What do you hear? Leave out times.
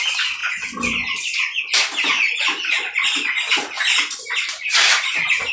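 Many broiler chickens cheeping and clucking at once, a steady chorus of short calls.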